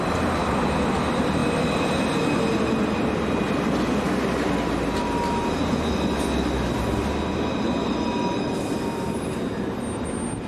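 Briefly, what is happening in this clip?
Alstom Citadis tram running along street track, its wheel and motor noise mixed with road traffic.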